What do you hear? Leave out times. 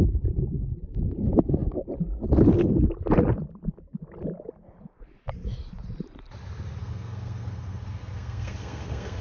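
Muffled churning and bubbling of a swimmer's strokes, heard through a camera held underwater, in uneven surges.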